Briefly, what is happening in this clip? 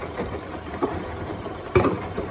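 Front-loading washing machine tumbling a load of wet laundry.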